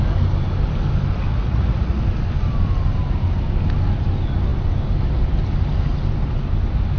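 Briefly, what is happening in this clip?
Steady low outdoor rumble of wind on the microphone and distant motor noise from the water.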